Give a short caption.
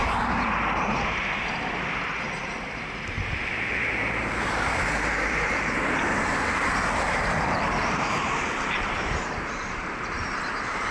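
Road traffic passing.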